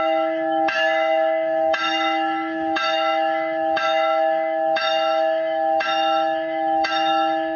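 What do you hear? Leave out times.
Church bell rung from a rope.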